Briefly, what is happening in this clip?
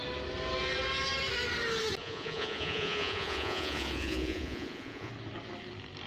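High-revving sport motorcycle engine on a race track.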